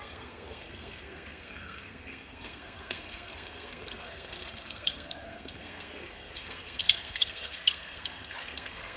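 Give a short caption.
Spinach pakora batter frying in hot cooking oil in a karahi: a steady crackling and spitting of small ticks as spoonfuls go into the oil.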